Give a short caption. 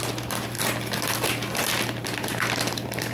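Plastic package of sliced provolone cheese crinkling in the hands as it is handled, with a run of irregular crackles.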